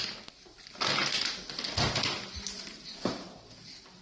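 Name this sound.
plastic bag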